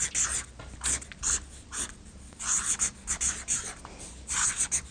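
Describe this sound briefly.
Marker pen writing on flip-chart paper: faint, short scratchy strokes with brief pauses between letters.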